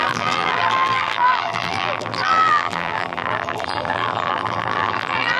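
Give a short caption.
Volleyballs being struck and hitting the floor in short sharp impacts, amid the overlapping shouts and chatter of players and spectators in a large hall.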